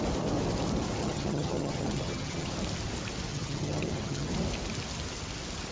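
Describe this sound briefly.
Steady rain with rolling thunder.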